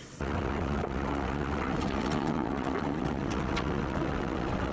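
Farm tractor engine running steadily while it tows a metal fish transport tank, with a few light rattles; the sound comes in about half a second in.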